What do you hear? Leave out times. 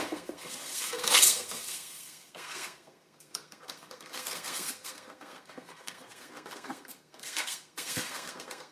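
Cardboard box and styrofoam packaging of an RC car kit being handled: irregular rustling, scraping and knocks as the box is turned over and opened and a radio transmitter is lifted out of its foam tray.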